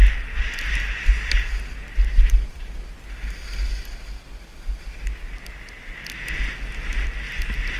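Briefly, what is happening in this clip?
Skis sliding over snow with a swelling and fading hiss, while wind buffets the helmet-mounted microphone in gusty low rumbles.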